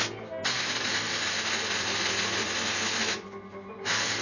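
Electric arc welding on steel: a steady crackling sizzle in three runs, the arc stopping briefly just after the start and again for about half a second past three seconds in.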